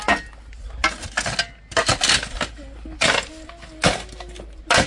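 A shovel and a pick digging into stony, rocky soil: a sharp strike of metal into dirt and stone about once a second, with scraping between.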